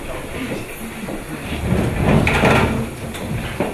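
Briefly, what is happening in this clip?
Voices speaking in a hall.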